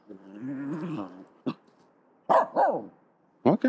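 Finnish Spitz barking: a few sharp, high barks that fall in pitch, in the second half, the last one short, near the end.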